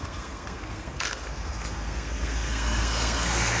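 Road traffic noise: a low rumble and hiss that grow steadily louder, as of a vehicle approaching on the road, with a single short click a little after a second in.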